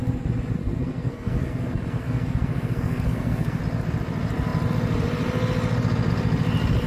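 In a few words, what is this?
skid steer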